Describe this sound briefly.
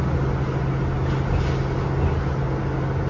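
A NovaBus LFS CNG city bus, heard from inside, running steadily on its Cummins ISL-G 8.9 L six-cylinder natural-gas engine with road noise.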